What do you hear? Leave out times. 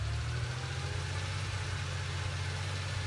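1980 Porsche 911SC's air-cooled flat-six engine, freshly rebuilt and on its first run, idling steadily.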